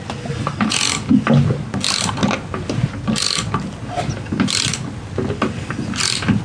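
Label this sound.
ratchet wrench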